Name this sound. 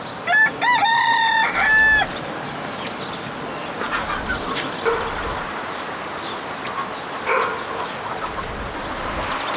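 rooster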